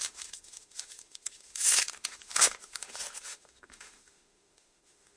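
Foil wrapper of a 1989 Upper Deck baseball card pack being torn open by hand: crinkling and crackling foil, with two loud rips about one and a half and two and a half seconds in, then a quieter crackle as it is peeled back.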